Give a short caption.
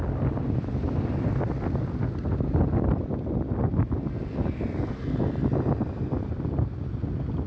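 Heavy wind buffeting the microphone of a helmet-mounted phone while riding a motorcycle, with the motorcycle's engine and road noise running underneath.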